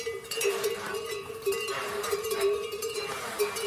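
Bells worn by pack yaks ringing as the loaded animals walk, a steady ringing tone broken by irregular clanks.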